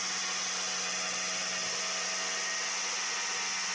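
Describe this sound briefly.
Two vintage two-stroke snowmobile engines, one of them a Polaris 340, idling at the drag-race start line.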